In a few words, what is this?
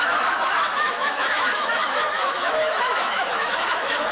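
crowd laughter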